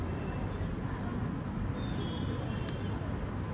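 Steady rumbling background noise, even throughout, with a faint thin high tone about halfway through and a single click near the end.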